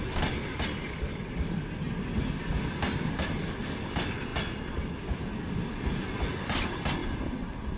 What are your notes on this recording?
Simple dictophone. Train wheels sound and wind sound.